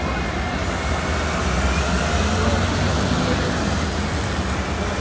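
Column of heavy military trucks and armoured vehicles driving along the street, their engines running with a steady low sound. A faint high whine rises and falls around the middle.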